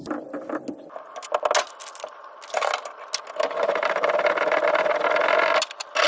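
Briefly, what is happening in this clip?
Hand-work handling sounds during caulking and clean-up at a bathtub: clicks, scrapes and rubbing from a caulk gun and gloved hands.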